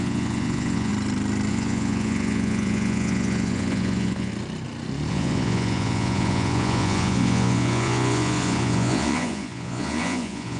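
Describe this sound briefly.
3W 110CS twin-cylinder two-stroke petrol engine of a large RC aerobatic plane running on the ground, turning a 26x10 three-blade propeller.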